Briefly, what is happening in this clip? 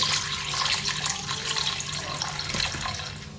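Chicken stock poured in a steady stream from a pot through a fine-mesh strainer into a stainless steel bowl, the liquid splashing over the boiled vegetables and bones in the strainer.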